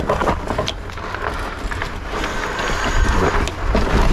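Senada Drifter folding e-bike's 20x4 fat tyres rolling down a rocky dirt trail, crunching over gravel with scattered clicks and rattles from the bike. Wind rumbles on the microphone, heavier near the end.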